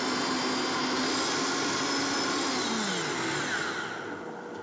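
Countertop blender motor running at high speed, pureeing strawberries with juice and honey, then switched off: about three seconds in its whine slides down in pitch and fades as the motor winds down.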